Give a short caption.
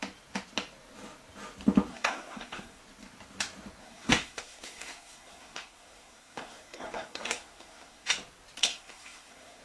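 Irregular clicks, knocks and scraping of hands and a screwdriver working on a plastic baby-stroller wheel and its rubber tyre while the wheel is taken apart.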